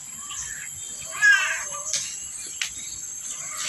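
A single short wavering animal call about one and a half seconds in, over a steady high-pitched whine and a couple of faint clicks.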